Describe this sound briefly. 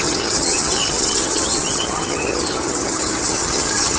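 Bhetki fish steaks frying in hot mustard oil in a kadai, a steady sizzle with faint crackling.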